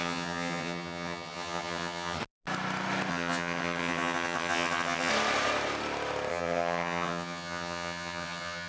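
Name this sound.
ATV engine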